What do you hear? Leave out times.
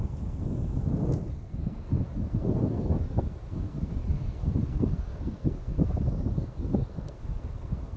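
Wind buffeting the microphone of a body-worn action camera.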